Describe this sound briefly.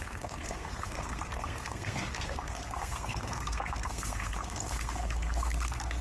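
Water trickling from a bamboo spout into a stone shrine water basin, falling onto floating flowers with a steady light splashing.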